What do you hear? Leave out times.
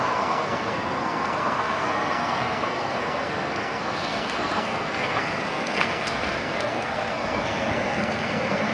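River current rushing steadily over rocks and shallow riffles.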